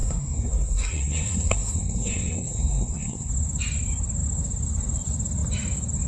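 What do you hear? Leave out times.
Steady high-pitched chorus of crickets or other insects.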